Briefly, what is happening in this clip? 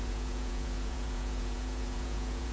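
Steady low electrical hum with faint hiss: room tone, with no distinct sound of the thread being handled.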